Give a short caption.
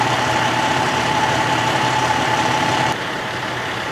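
Heavy vehicle engine idling steadily with a steady hum.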